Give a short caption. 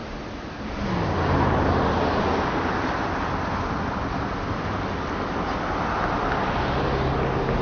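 Steady wind and surf hiss.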